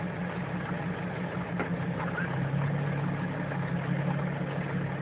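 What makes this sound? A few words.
truck engine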